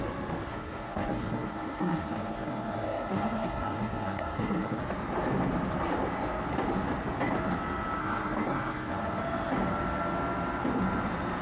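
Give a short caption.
Running sound inside a JR 211 series 5000 electric train's motor car.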